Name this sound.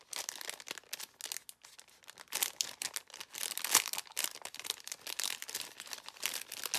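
plastic bag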